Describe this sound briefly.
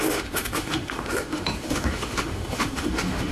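Close-miked eating of noodles: a quick, continuous run of wet slurps, sucks and chewing clicks, with a few louder slurps along the way.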